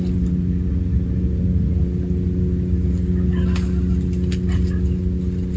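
A steady low droning hum with even overtones, from an unseen source. A few faint crackles come in the middle, as dry reed stems are grasped and pulled.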